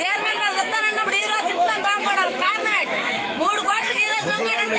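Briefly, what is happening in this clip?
Speech only: several people talking at once, with a woman's voice in front.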